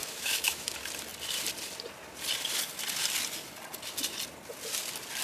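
Wooden berry-picking comb raked through low wild blueberry bushes, the leaves and stems rustling and scraping in repeated short strokes, about one a second.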